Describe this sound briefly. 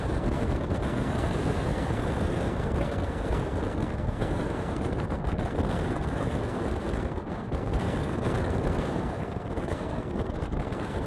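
Express passenger train running at speed, heard from an open coach door: a steady low rumble of wheels on the rails mixed with wind buffeting the microphone.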